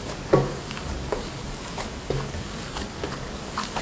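Hands kneading crumbly glutinous rice flour dough into a ball in a ceramic bowl: soft pats and squishes about once a second.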